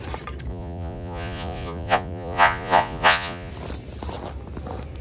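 Four sharp knocks in quick succession about two seconds in, over a low steady background noise.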